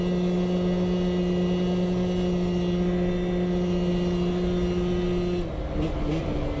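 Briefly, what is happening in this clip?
Scooter's 86cc big-bore engine running hard at a steady, high, held pitch, the CVT with 8.5 g roller weights keeping the revs constant, with wind rushing over the microphone.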